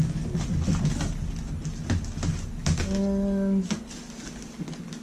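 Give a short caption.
Camera and packing material being handled: rumbling rustle with clicks and knocks of crumpled packing paper and cardboard.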